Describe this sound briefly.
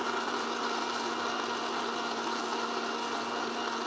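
Electric mixer grinder with a steel jar grinding a wet mix of soaked oats, dates, almonds and banana into batter.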